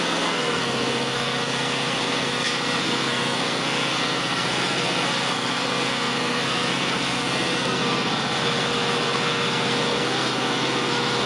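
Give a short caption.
Small air-cooled engine running steadily while driving a hydraulic pump through an air-conditioning compressor's clutch pulley.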